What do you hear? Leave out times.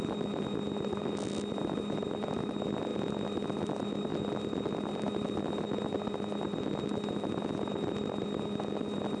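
Small aircraft's engine and propeller droning steadily in cruise flight, heard inside the cabin, with a constant low hum and a faint steady high whine over the noise.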